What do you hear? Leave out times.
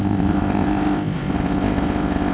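Yamaha Virago cafe racer's V-twin engine accelerating through the gears.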